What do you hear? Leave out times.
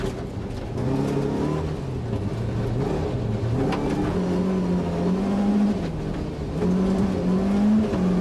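Volvo 240 rally car's engine heard from inside the cabin at stage pace on gravel, revving up and falling back again and again through gear changes, with long pulls at high revs. Gravel noise runs underneath, with a few sharp knocks.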